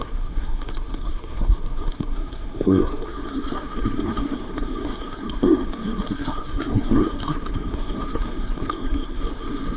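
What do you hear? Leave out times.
Muffled water sounds picked up by an underwater camera: a steady low sloshing and gurgling with scattered small clicks.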